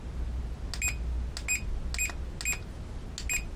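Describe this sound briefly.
Green-line 4D laser level giving short, high single beeps at irregular gaps, about twenty of them, as its laser lines are switched on one after another.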